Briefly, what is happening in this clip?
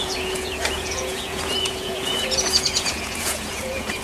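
Dawn chorus of many songbirds chirping and singing over a meadow.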